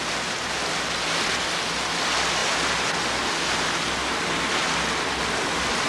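Water rushing and splashing along the hull of a motor yacht under way, with wind on the microphone and a steady low drone underneath from her twin Chrysler V8 marine engines.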